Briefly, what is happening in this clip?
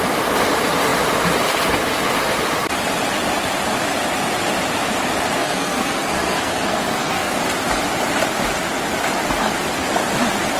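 Rushing water of a swollen, muddy stream.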